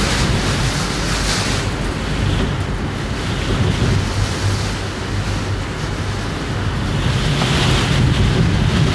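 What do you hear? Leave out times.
Ocean surf washing in and out in slow swells, with wind, over a low steady hum.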